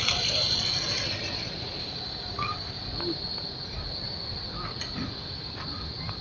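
Insects chirring in one steady, high-pitched band, with a few faint short chirps scattered through and a low rumble underneath.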